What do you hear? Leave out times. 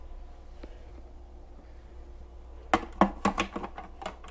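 Food processor running on its slice setting as apple halves are pushed down the feed chute: a steady motor hum with clattering, and louder cutting bursts as the apples go through the slicing disc.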